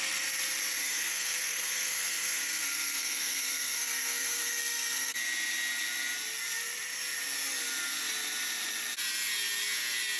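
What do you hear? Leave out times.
Angle grinder with an abrasive cutoff disc cutting through the steel outer race of a scrap ball bearing.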